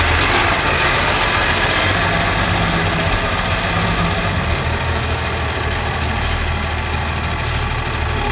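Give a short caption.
Heavy diesel machinery working at a hay bale squeeze-loading job, its engine speed rising and falling.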